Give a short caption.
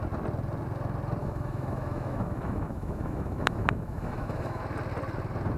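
Motorcycle engine running steadily while riding.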